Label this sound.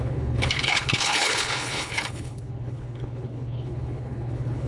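coins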